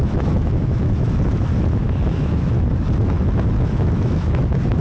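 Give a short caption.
Steady, loud rumble of a car driving at speed: wind buffeting the microphone over road and tyre noise.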